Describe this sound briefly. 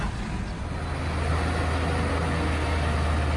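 Diesel dump truck engine running while the raised bed tips out its load of dirt.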